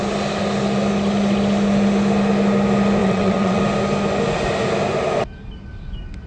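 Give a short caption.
Airbus A320neo jet engines running at taxi power close by: a loud, steady rush with a low hum and a higher whine over it. It starts and stops abruptly, and a fainter, steady distant aircraft hum is left either side.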